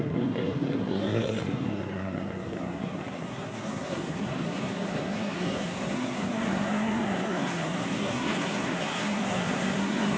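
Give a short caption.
Engines of a side-by-side UTV and 4x4 ATVs revving under load in a mud bog, the pitch rising and falling again and again as the throttle is worked.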